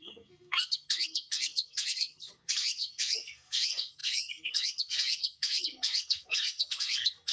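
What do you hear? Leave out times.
Long-tailed shrike (cendet) singing vigorously: a fast, almost unbroken run of sharp chirps and chattering trills, with the mimicked sparrow calls that cendet keepers prize.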